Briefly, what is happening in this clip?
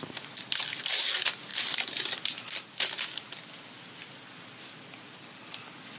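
Foil trading-card pack wrappers crinkling and tearing as packs are ripped open and handled, in three bouts of loud rustling.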